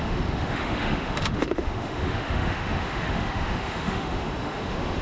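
Sea surf washing over rocks, with wind buffeting the microphone and a few brief clicks a little under one and a half seconds in.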